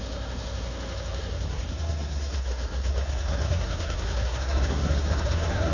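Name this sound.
truck engine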